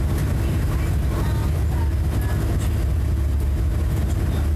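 Steady low road and engine rumble of a car driving along, heard from inside the moving car.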